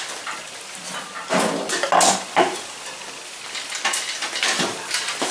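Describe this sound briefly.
Sparse metallic clinks, taps and light scrapes from the ensemble's instruments.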